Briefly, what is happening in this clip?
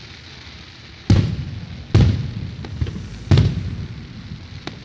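Aerial fireworks shells bursting overhead: a string of sharp booms, each trailing off in a rumbling echo.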